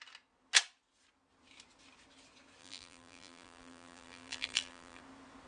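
Ruger 22/45 Lite pistol's slide racked and snapping forward, one sharp metallic click just under half a second in. A few faint clicks follow over a steady low hum as a trigger gauge is set against the trigger.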